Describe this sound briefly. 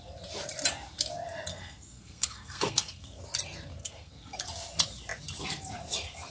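Eating water rice (pakhala) by hand from a brass bowl.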